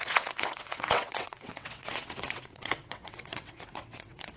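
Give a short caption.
Clear plastic sleeve crinkling and rustling in quick, uneven crackles as a spiral-bound desk calendar is handled and slid out of it.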